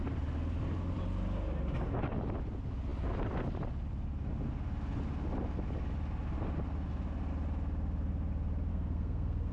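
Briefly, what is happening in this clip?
A tuk tuk's small engine runs steadily as it drives along a city street, with road and wind noise.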